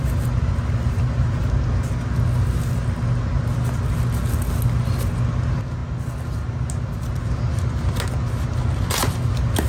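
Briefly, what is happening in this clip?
Bubble wrap and plastic packaging crinkling and crackling in bursts as items are handled and unwrapped.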